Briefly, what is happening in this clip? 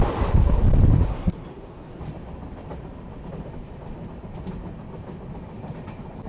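Moving passenger train heard from an open window: a loud rush of wind and rail noise while another train passes close alongside.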